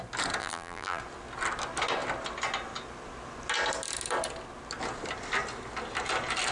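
Hand ratchet clicking in short, uneven runs as a nut is turned on a steel bolt, with metal clinks and a louder clatter about four seconds in.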